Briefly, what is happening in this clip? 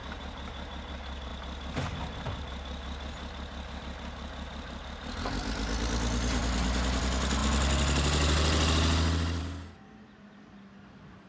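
Condor automated side-load garbage truck with a McNeilus Autoreach arm, running steadily with a high hydraulic whine as the arm lifts and dumps a cart.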